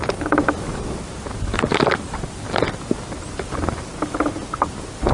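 Small birds, blue tits and great tits, bathing in a shallow garden bird bath: short, irregular bursts of splashing as they flick water with their wings, the loudest about two seconds in.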